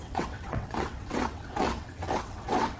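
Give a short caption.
Kitchen knife chopping an onion on a plastic cutting board.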